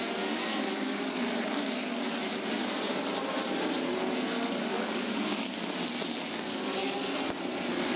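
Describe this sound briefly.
Historic open-wheel racing cars passing through a corner in a pack, their engines revving and changing gear, so that many overlapping engine notes climb and drop.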